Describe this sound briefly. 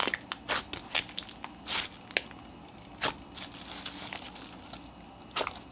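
Butter slime being pressed and kneaded by hand, giving irregular sharp clicks and pops.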